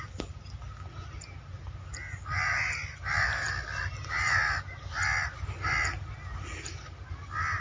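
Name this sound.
crow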